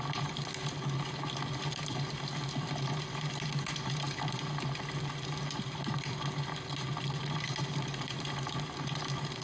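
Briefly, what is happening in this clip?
Crackling fire: frequent small pops and snaps over a steady hiss, with a low steady hum underneath.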